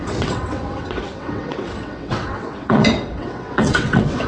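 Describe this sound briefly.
Plates knocking and clinking as two people eat rice with their hands, fingers mixing and scooping food on the plates.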